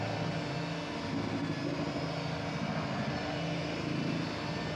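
Handheld electric mixer running steadily, its beaters whisking a wet mixture in a plastic bowl.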